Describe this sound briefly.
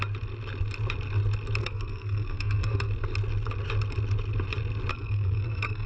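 Mountain bikes riding a dirt trail, heard from a camera mounted on a fat bike: the wide tyre rolling gives a steady low drone, with frequent small clicks and rattles from gravel and the bike.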